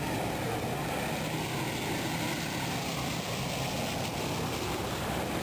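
Pickup trucks and SUVs driving slowly through a flooded road, engines running and water splashing around the wheels as a steady noise.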